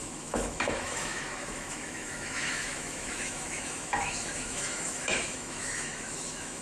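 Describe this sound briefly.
Wooden spoon stirring diced carrot, onion and celery in a terracotta pot, with frequent knocks and scrapes against the clay.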